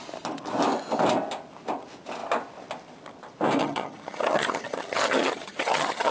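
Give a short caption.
Snow crunching and rustling in irregular bursts, as someone moves through deep snow, with pauses and a few sharp clicks.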